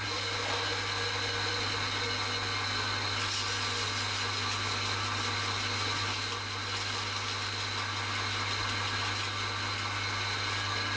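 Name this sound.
bench grinder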